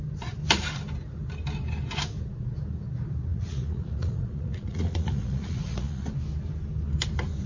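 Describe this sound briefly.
Scattered clicks and taps of a CD being laid on the open disc tray of a Denon CD player and the tray mechanism moving.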